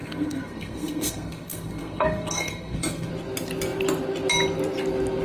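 A ladle clinking against a ceramic bowl and the soup pot as broth is ladled over noodles, with two sharp ringing clinks about two and four and a half seconds in.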